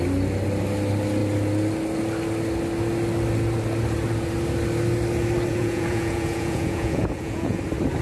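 Motorized outrigger boat's engine running under way, rising in pitch about half a second in and then holding a steady note, easing off near the end, with wind and water noise.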